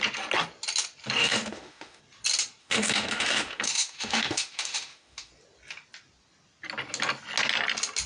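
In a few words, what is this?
coloured pencils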